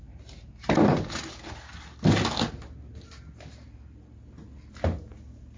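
A flat-screen TV and its cardboard box and plastic wrapping being handled. There are knocks with rustling: a loud one about half a second in, another about two seconds in, and a smaller one near the end.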